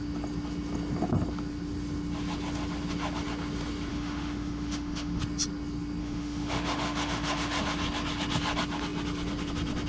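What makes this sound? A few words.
cloth rubbing leather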